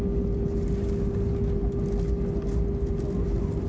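Cabin noise of an Airbus A320 rolling out on the runway just after landing: a loud, steady low rumble from the engines and wheels, with a constant humming tone over it.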